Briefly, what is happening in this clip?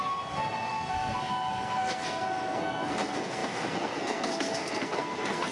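Electric commuter trains running through a station.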